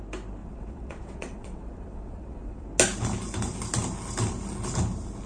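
HTC FC-06-600 mini ceiling fan being switched on: a sharp click about two and a half seconds in, then a couple of seconds of clicking and knocking as the motor starts up with a low hum. A few faint ticks come before it.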